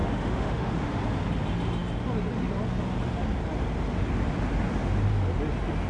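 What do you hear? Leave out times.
Fire trucks' engines running steadily with a low, even hum, mixed with indistinct voices and street traffic noise.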